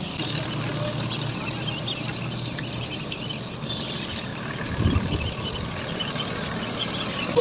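A large flock of ducklings peeping, many small high chirps overlapping, with a brief low sound about four and a half seconds in.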